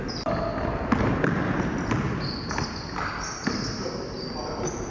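Basketball game sounds in an echoing gym: a basketball bouncing on the hardwood court, with sharp knocks and short high squeaks scattered through.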